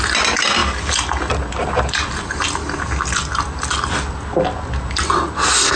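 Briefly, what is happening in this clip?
Close-miked mukbang eating sounds: a person biting and chewing spicy crayfish and battered fried food, with many short crunches and clicks one after another.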